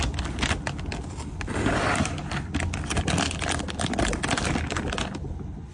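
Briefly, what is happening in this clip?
Thin plastic film lid crinkling and tearing as it is peeled off a plastic takeaway rice-bowl tray: a dense run of crackles.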